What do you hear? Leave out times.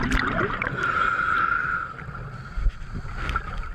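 Scuba diver breathing through a regulator underwater.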